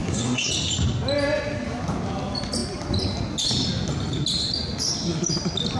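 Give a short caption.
Basketball game in a large gym: sneakers squeaking sharply and often on the hardwood court while a ball is dribbled, with spectators' chatter and shouts echoing in the hall.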